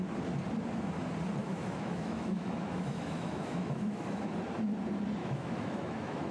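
Stuttgart Stadtbahn DT8 light-rail train pulling into an underground station, a loud steady rumble of motors and wheels on the rails, echoing in the station.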